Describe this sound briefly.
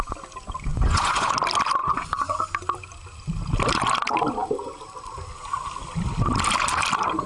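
Scuba diver's regulator breathing underwater.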